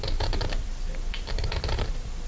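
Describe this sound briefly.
Fingers working a small circuit-board stack in a thin metal tray: four short bursts of quick clicking and scraping.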